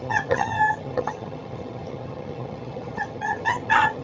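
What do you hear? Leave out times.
Baby babbling in short, high-pitched sounds.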